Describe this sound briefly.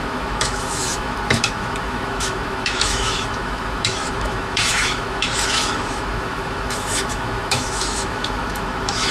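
A spoon stirring thick rice and coconut-milk porridge in a steel pot, scraping and clinking against the pot in short, irregular strokes.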